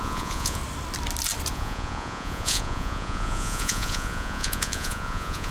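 A siren wailing, its pitch slowly sliding down, back up and down again, over a steady low rumble, with scattered sharp clicks and crackles.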